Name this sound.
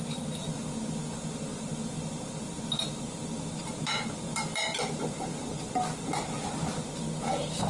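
spoon and jar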